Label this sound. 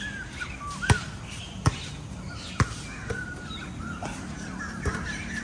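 basketball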